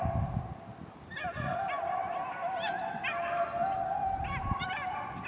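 A pack of beagles baying as they run a rabbit's scent. Several dogs' long drawn bawls and short chop notes overlap. The cry fades briefly about half a second in, then picks up again.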